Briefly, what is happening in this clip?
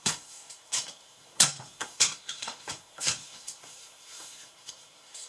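Handling of an opened plastic laptop chassis on a work mat.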